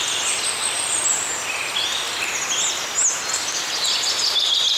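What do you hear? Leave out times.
Small songbirds singing and chirping, several at once, with fast trills that swell and fade, over a steady background hiss.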